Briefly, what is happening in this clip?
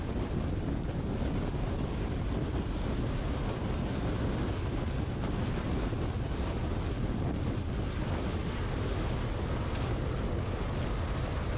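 Road and wind noise from a moving car: a steady low rumble with wind buffeting the microphone, growing slightly louder as it goes.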